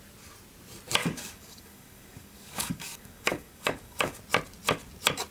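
Chef's knife slicing broccoli stems on a bamboo cutting board, each cut ending in a knock of the blade on the board: a single knock about a second in, then a steady run of knocks about three a second.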